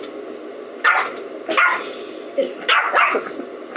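Yorkshire terrier barking at its own reflection in a mirror: about six short, sharp barks in a row, one every half second to second.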